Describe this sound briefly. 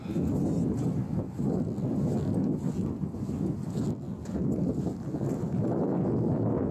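Strong gusty wind buffeting the microphone, a rumbling noise that swells and eases in gusts.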